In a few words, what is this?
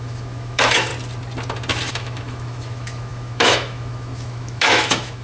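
tongs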